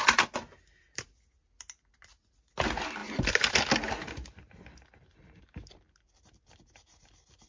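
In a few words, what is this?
paint marker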